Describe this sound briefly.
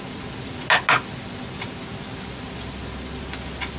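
Industrial sewing machine stitching a seam in four short bursts.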